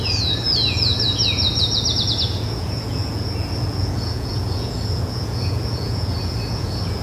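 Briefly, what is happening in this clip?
Insects chirping in a steady, fast-pulsing high trill.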